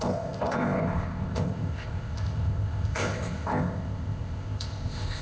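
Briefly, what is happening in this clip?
Speed-change gear levers on an engine lathe headstock clunking into new positions, with the chuck turned by hand to let the gears mesh.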